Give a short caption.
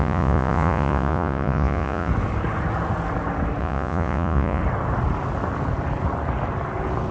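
Supermarine Spitfire's V12 piston engine running overhead as it flies aerobatics, a steady rumble over wind on the microphone.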